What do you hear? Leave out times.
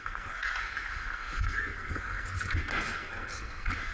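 Ice hockey skates scraping and carving on the ice, heard up close from a player-worn camera.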